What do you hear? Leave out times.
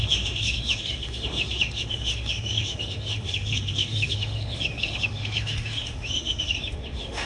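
A flock of Plymouth Rock chicks peeping continuously in rapid, high chirps.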